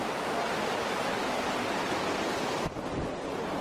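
Heavy rain falling, a steady even hiss, with a brief dip about three seconds in.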